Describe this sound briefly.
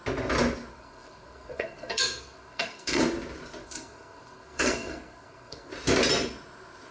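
Dishes, pots and pans clattering as they are handled at a kitchen sink.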